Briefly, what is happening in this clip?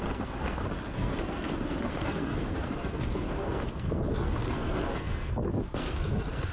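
Mountain bike tyres rolling fast over a loose dirt trail, with wind rushing over the camera microphone.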